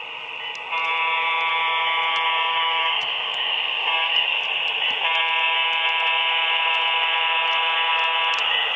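HO-scale Proto 2000 F7 diesel model's DCC sound decoder blowing a multi-chime air horn through its small speaker in three blasts, long, short, long, the close of a grade-crossing signal. After the horn it plays the diesel engine's running sound, with light ticking throughout.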